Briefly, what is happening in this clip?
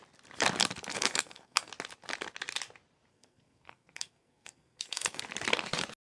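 A plastic bag of gummy candy crinkling as it is handled, in two spells with a short pause between them.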